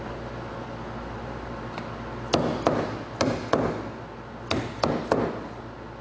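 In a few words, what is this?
mallet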